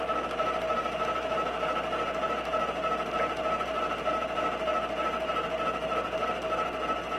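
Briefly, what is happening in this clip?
Milling machine end mill side-cutting a hex flat on a 4140 steel part, a steady ringing cut with several fixed pitches and a fast flutter.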